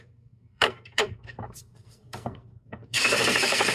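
Phillips screwdriver working at a screw in a metal computer chassis: a few light clicks and taps, then about three seconds in a loud rapid rasp lasting over a second as the bit slips in the screw head, the bit being too small for the screw.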